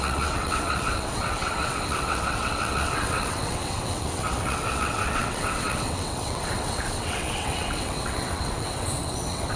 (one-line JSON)
{"title": "富陽自然生態公園, Da'an District, Taipei City - In the woods", "date": "2015-07-05 19:07:00", "description": "In the woods, Bird calls, Frog sound\nZoom H2n MS+XY", "latitude": "25.02", "longitude": "121.56", "altitude": "33", "timezone": "Asia/Taipei"}